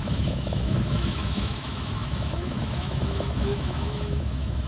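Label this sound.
wind noise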